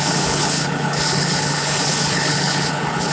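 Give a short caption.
Wood lathe running steadily while sandpaper rubs against a spinning zelkova bowl.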